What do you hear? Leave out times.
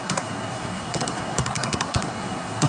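Computer keyboard typing.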